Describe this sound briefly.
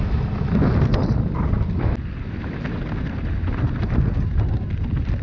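Wind buffeting the microphone of a bike-mounted or helmet camera as a mountain bike rolls fast down a dirt singletrack.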